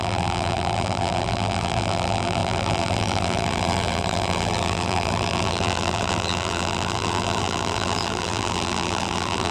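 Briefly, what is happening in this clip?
Crawler bulldozer's diesel engine running steadily under load as it pushes a heap of soil with its blade, growing gradually louder as it comes closer.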